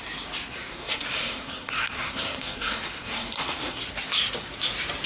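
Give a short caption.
Capuchin monkeys play-wrestling and scrambling about: scattered scuffles, taps and scratches throughout.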